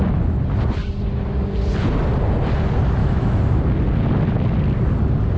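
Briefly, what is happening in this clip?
Heavy wind rushing over the microphone of a 2005 Suzuki GSX-R600 being ridden at speed. The inline-four's engine note runs faintly underneath.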